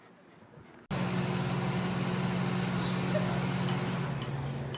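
Steady mechanical hum with a broad hiss, starting abruptly about a second in; the hum drops slightly in pitch near the end.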